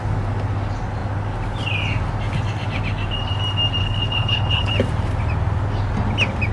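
Ducklings peeping: a falling peep about one and a half seconds in, a quick run of short peeps, a long steady high note, then a few more short peeps near the end.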